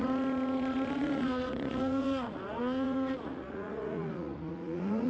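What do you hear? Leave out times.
Polaris AXYS RMK snowmobile's two-stroke engine revving up and down again and again under throttle while riding in deep snow.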